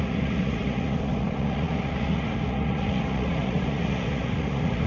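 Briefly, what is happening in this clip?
John Deere S670 combine running while harvesting soybeans: a steady engine and threshing-machinery drone with a held low hum.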